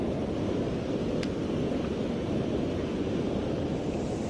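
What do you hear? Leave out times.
Steady rushing of river water spilling over a low weir and churning below it.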